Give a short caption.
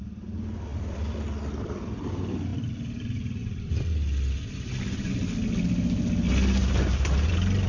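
2003 Ford Focus engine with its catalytic converter gutted, revving up and down as the car drives across a dirt lot, growing louder as it comes closer.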